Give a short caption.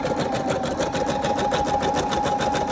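Embroidery machine stitching out a design through a quilted pot holder: a rapid, even rhythm of needle strokes over a steady motor hum.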